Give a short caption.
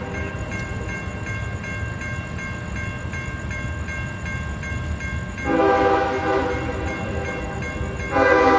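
An approaching diesel train's air horn, sounding several tones at once, blows a long blast and a short one close together.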